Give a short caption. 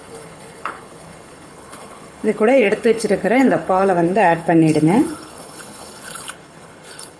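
A steel ladle clinking against the side of a stainless steel pot as liquid is stirred.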